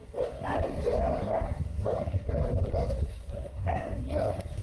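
Hmong bobtail puppies yapping and whining in several short bouts as they play together.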